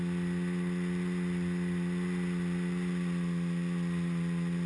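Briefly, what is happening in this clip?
A .90 four-stroke nitro glow engine on a Sig Four Star 60 model airplane, running at a steady throttle in flight and heard from on board. It makes a loud, even drone whose pitch shifts only slightly.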